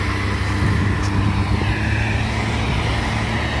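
An engine running steadily with a low, even drone, the speaker's "berrando" (bellowing), over a haze of surf and wind noise.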